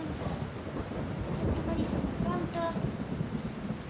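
A low rumble over a steady hiss, swelling to its loudest about one and a half seconds in, with a faint voice-like sound near the end.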